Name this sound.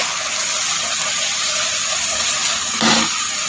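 ladle stirring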